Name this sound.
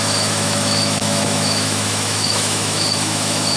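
cricket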